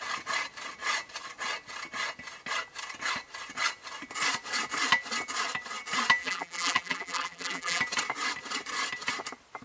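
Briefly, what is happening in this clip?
Bow saw cutting through a log with quick, even back-and-forth strokes.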